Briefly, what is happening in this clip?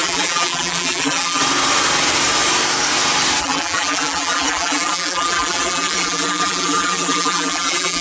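iRobot Roomba s9+ robot vacuum running as it cleans a hard floor.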